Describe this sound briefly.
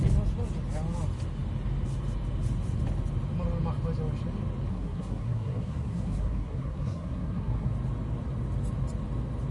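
Steady low rumble of road and engine noise from inside a moving car.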